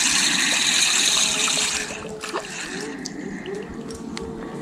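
Spinning reel being cranked, a steady whirr for about two seconds as a small fish is wound in, then stopping, leaving only a few faint clicks.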